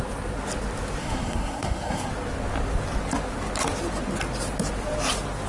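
Cardboard box being handled and opened: a string of sharp clicks and rubs from the flaps, a few of them loud in the second half.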